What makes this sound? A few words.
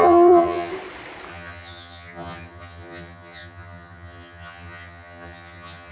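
dog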